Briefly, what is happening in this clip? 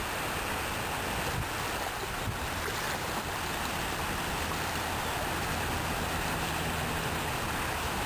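Small Gulf waves lapping and washing up on a sandy shoreline, with wind buffeting the microphone.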